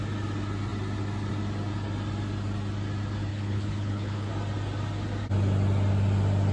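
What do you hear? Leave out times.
A Jabiru J160 light aircraft's engine and propeller droning steadily in flight, heard from inside the cabin as a low, even hum.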